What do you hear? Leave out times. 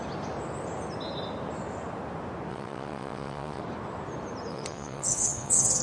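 European robin singing: about five short, high, quickly warbling phrases.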